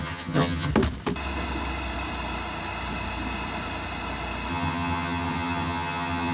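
Two heavy thuds about half a second in, firewood logs tossed down onto a pile. Then a steady, even mechanical hum with faint high whining tones, like a small engine idling.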